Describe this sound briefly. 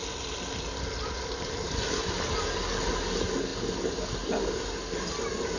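Steady hissing sizzle of tomato-onion masala frying in a pot over a gas burner.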